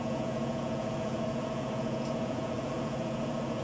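A steady mechanical hum, with a few constant tones and no change in level.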